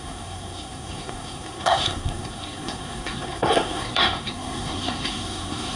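Metal cutlery knocking against a wooden serving board as a knife and fork are used and set down: three short sharp clicks, one about two seconds in and two close together a little under four seconds in.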